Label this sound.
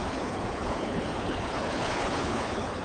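sea waves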